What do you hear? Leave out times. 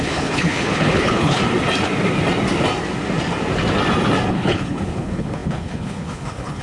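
Heritage passenger coaches of a train rolling past close by, their wheels clicking over rail joints.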